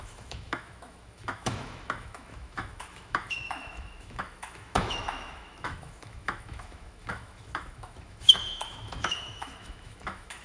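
Table tennis ball clicking off the players' rubber-faced bats and the table in a rally, a sharp hit every third to half a second. Several short high squeaks cut in among the hits, the loudest about eight seconds in.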